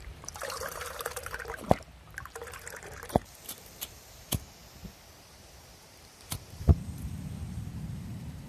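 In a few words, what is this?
pouring water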